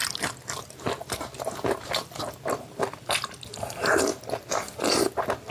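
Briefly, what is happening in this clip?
Close-miked chewing and mouth sounds of a man eating rice and curry with his fingers.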